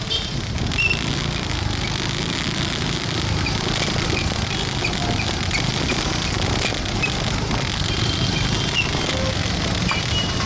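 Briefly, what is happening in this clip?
Steady engine and road rumble of riding a motorbike in slow, busy town traffic, with motorcycles and cars running close by. A few short high chirps come and go over the rumble.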